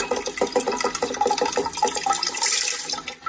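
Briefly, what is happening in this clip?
Soaked moth beans poured from a steel bowl into water in a pressure cooker: a dense run of small splashes and pattering as the beans hit the water.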